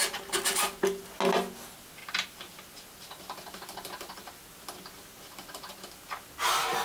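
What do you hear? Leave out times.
Hands handling and assembling 3D-printed plastic jig parts on steel rods: intermittent rubbing, scraping and clicks.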